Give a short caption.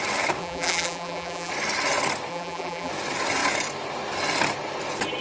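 Wood lathe running, with a hand-held turning chisel scraping and cutting into the spinning wooden spindle.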